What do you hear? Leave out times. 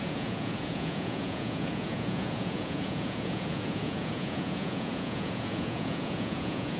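Waterfall running hard over a sandstone ledge and splashing into its plunge pool: a loud, steady rush of falling water.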